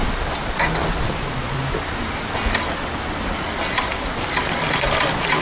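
Sewing machine with a walking foot stitching slowly through cotton and minky layers: faint, irregular ticking from the needle and foot, with a low motor hum at times.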